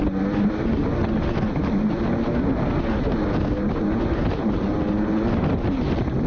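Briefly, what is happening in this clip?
2021 Kawasaki STX-160 jet ski's four-cylinder four-stroke engine running under way, its pitch rising and falling with the throttle.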